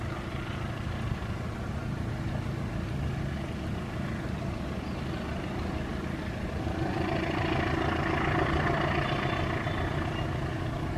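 Diesel locomotive engine running as it slowly hauls a container freight train toward the listener. The sound swells about six and a half seconds in and eases off near the end.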